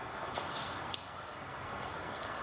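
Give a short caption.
Steel hand tools clinking and ringing against metal.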